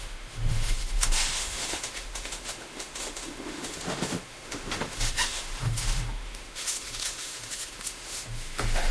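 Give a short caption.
Hockey trading cards and their packaging being handled on a counter.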